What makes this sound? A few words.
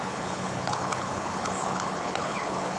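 ambience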